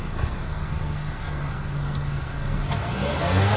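Honda car's engine idling steadily, heard from behind at the exhaust. It revs up near the end.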